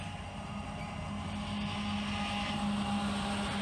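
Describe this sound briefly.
Diesel locomotives leading a fast intermodal freight train approach with a steady engine drone that grows louder.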